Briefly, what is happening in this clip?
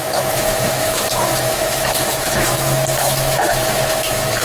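Boiled egg slices sizzling and crackling in oil in a nonstick frying pan, with a steel spoon scraping and clicking against the pan as the slices are turned over.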